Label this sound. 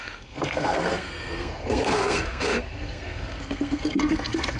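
bottle handling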